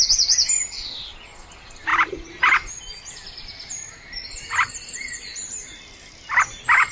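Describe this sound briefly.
Morning chorus of many songbirds singing at once: fast high trills and chirps overlapping throughout.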